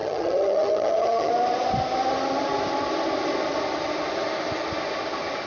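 Rockwheel electric unicycle's hub motor whining under a rider, its pitch rising over the first two or three seconds as the wheel speeds up, then holding fairly steady at speed. A light knock about two seconds in.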